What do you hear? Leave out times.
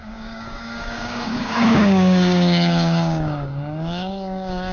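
2010 Chevrolet Camaro's LS3 V8 through a Borla ATAK cat-back exhaust, revved again and again at a standstill, each rev rising sharply and falling back.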